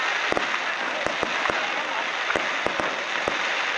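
Fireworks display: aerial shells bursting in about ten sharp bangs at irregular intervals over a steady hiss.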